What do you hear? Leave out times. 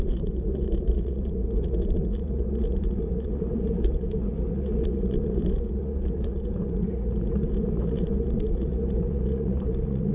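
Steady wind and road rumble on a bike-mounted camera riding at about 37 km/h, with rapid rattling clicks from the road vibration.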